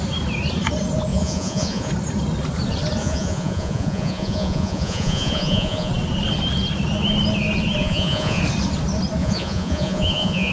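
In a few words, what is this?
birds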